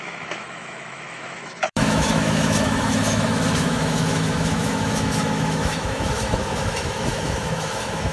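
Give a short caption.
Heavy diesel machinery running in three cut-together stretches: a quieter, muffled stretch with a few knocks.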